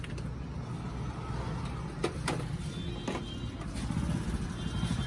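Electric heat gun blowing steadily while vinyl wrap is heated and pressed onto a motorcycle fuel tank, with a few light clicks and taps from handling about two to three and a half seconds in.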